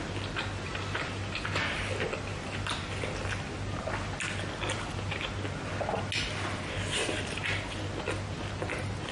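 Close-up eating sounds: irregular wet chewing, with sharp mouth clicks and smacks as roast pork, greens and blood sauce are eaten by hand. The loudest click comes about halfway through.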